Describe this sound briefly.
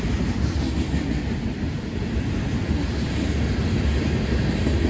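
A Florida East Coast Railway freight train's mixed freight cars (tank cars and hoppers) rolling past close by: a steady, loud rumble of steel wheels on the rails with clattering over the track.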